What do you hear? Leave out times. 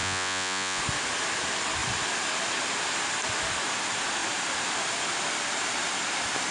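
Steady, even rush of a tall waterfall plunging down a rocky gorge.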